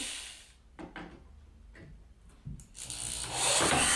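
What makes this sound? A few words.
cordless drill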